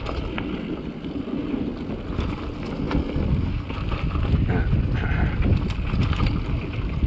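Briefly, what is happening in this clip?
Mountain bike riding down a dirt singletrack: wind buffeting the microphone as a steady low rumble, tyre noise on the dirt, and the bike rattling over bumps with frequent clicks and knocks.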